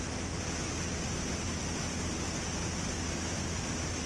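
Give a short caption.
Steady roar of rushing air on an outside-mounted microphone, with the low drone of a Van's RV-10's engine and propeller running steadily at cruise underneath.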